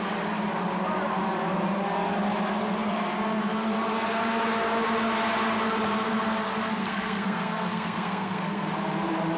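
A pack of stock cars racing on a short oval, their engines running hard together in a steady drone that swells about halfway through as cars pass close by.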